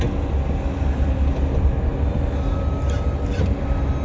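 Steady low mechanical rumble of engines running nearby, with a faint steady hum over it.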